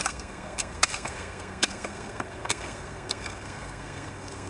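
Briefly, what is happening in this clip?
A short-handled garden hoe chopping into dry, stony soil to cut weeds.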